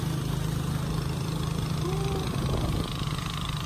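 Motorboat engine running steadily under way, with water rushing and churning along the hull.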